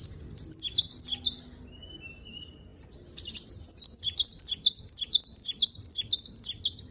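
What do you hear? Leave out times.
Cinereous tit (gelatik batu / wingko) singing.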